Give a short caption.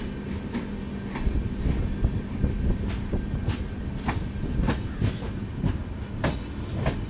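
Passenger train running on the track: a steady rumble with irregular clicks and knocks of the wheels over rail joints, and a faint steady hum.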